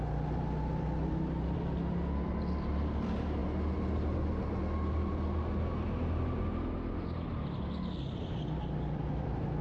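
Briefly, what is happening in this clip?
Kart engine heard onboard, running hard through a lap.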